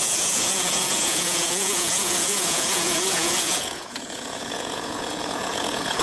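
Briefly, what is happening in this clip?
Petrol string trimmer running at high revs, its engine note wavering as the line cuts through grass.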